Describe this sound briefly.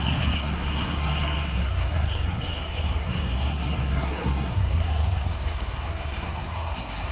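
Outdoor riverside ambience: scattered short bird chirps over a steady low rumble, with a few sharp rustles or clicks.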